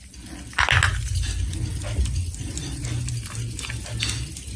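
Snap-on metal caseback of a Westclox pocket watch being pried at the rim: three sharp metal clicks in quick succession about a second in, then faint scattered clicks and handling.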